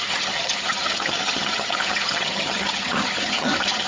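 Tomato chicken curry simmering in a pan, a steady fine sizzle and crackle of the thick gravy cooking, with two light knocks near the end.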